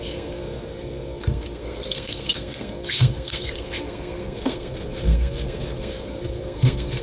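Dull kitchen knife slicing vegetables on a cutting board: irregular cutting strokes and knocks of the blade against the board.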